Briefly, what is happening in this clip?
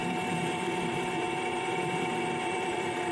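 Homemade CNC lathe running a finishing pass on a steel part: the spindle motor and cutting tool make a steady sound of several tones.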